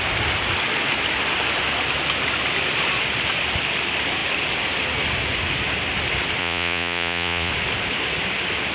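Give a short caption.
Steady, even hiss of running floodwater and rain.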